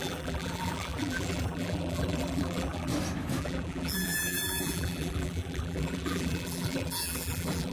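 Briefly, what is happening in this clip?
Freight train cars, a centerbeam lumber car and covered hoppers, rolling past close by, their steel wheels running over the rails.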